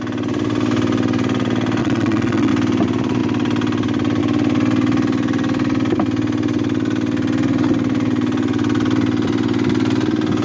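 A fishing boat's engine running steadily, with a strong even hum that picks up slightly about half a second in, and a few faint knocks on board.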